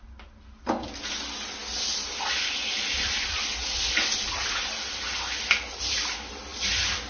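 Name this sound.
shower head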